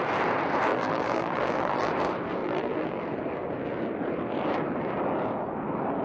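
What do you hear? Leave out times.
McDonnell Douglas F-4EJ Phantom II fighters' J79 turbojets roaring at takeoff power as they lift off and climb away.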